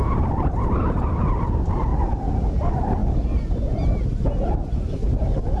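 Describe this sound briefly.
Strong wind buffeting the microphone in a steady, loud rumble.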